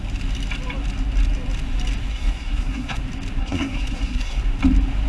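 A research vessel's engine running steadily with a low hum, and wind rumbling on the microphone. A few faint knocks come through now and then.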